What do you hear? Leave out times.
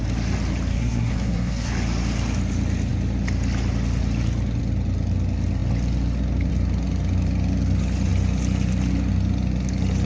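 Passing passenger boat engines running with a steady low drone over the wash of water and wind on the microphone.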